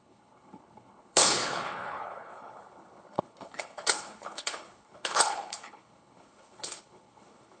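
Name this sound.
rifle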